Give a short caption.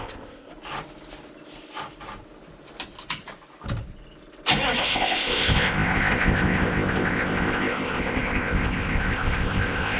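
Scattered clicks and knocks.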